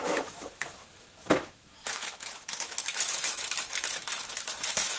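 Wrapping of a patterned paper package crinkling and rustling as it is unsealed and opened by hand, with one sharp tap about one and a half seconds in and dense crackling from about two seconds on.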